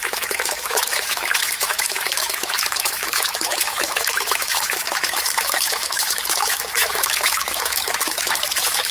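Water running steadily into a bath, a faint trickling pour with a fine crackle of small splashes.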